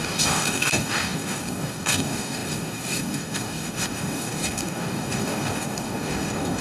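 Nylon harness webbing being threaded through a plastic car-seat chest clip: faint rustling and sliding, with a sharp click about half a second in and a softer one about a second later.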